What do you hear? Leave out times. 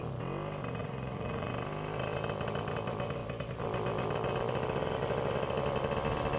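Puch Maxi moped's small two-stroke single-cylinder engine running under way, its pitch rising and falling several times with the throttle. It stutters at times with ignition misfires, which the rider puts down to a loose contact somewhere in the spark plug cap, plug or ignition lead.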